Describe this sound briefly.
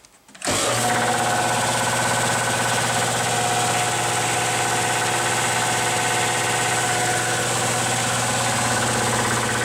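BendPak car lift's electric hydraulic power unit running, the motor and pump giving a steady hum.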